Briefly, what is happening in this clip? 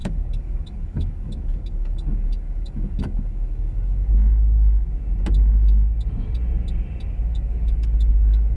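Car cabin while driving slowly: a low engine and road rumble that swells and eases.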